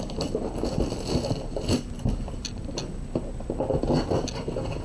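Plastic shrink-wrap crinkling and crackling in small scattered bursts as it is stripped off a cardboard box of trading cards by hand, with a sharper snap about four seconds in as the cardboard box is opened.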